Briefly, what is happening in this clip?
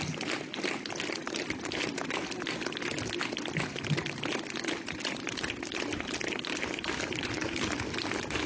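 Audience applauding, many hands clapping steadily at once, over a steady low hum.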